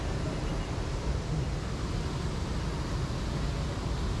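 A waterfall rushing steadily: an even, unbroken wash of noise with a strong low rumble.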